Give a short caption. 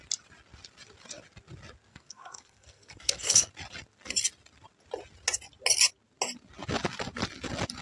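Steel spoon clinking and scraping on a steel plate while puffed rice (muri) with ghugni is mixed, scooped and chewed.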